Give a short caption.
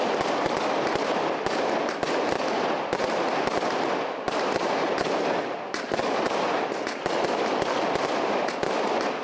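Fireworks cake (multi-shot battery) firing a rapid, continuous barrage of shots and star bursts.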